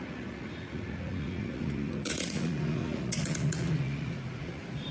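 Handling noise as the multimeter test leads are picked up and moved: two brief bursts of rustling and scraping, about two and three and a half seconds in, over a low steady hum.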